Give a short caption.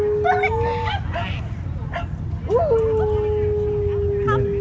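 A dog whining in three long, steady, high whines, with sharp yips and barks in between.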